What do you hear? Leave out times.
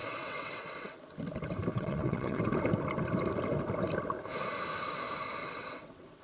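A scuba diver breathing through a regulator underwater, about three full breaths: each in-breath is a short, high hiss through the demand valve, and each out-breath is a longer rush and rumble of exhaust bubbles.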